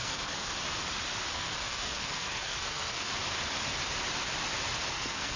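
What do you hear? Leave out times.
Steinsdalsfossen waterfall's falling water rushing steadily, slowly growing louder.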